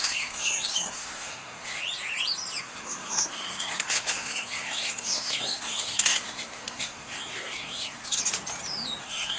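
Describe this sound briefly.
Small birds chirping and twittering over and over.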